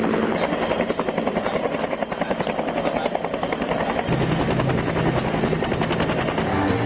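Military helicopter with a two-bladed main rotor flying low and hovering close by, its rotor blades beating in a fast, steady chop over the turbine's whine.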